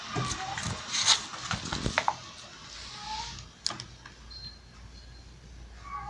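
Handling noise of a phone and small plastic gadget being picked up and moved: a few sharp clicks and knocks in the first couple of seconds, then quieter rustling, with short faint high calls or chirps in the background.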